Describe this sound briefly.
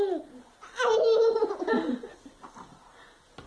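A young child laughing and squealing in three high-pitched bursts.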